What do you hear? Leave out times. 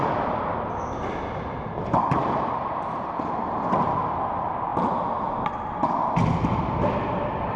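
Racquetball rally: a hollow rubber ball struck by racquets and rebounding off the walls and floor of an enclosed court, in irregular sharp cracks that echo around the court.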